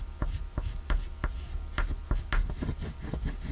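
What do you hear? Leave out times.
Soft oil pastel stick rubbing and scraping on a black-painted MDF board.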